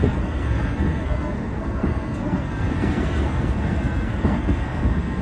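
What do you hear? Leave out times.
Meitetsu electric train running along the line, heard from inside the driver's cab: a steady rumble of wheels on the rails and running gear.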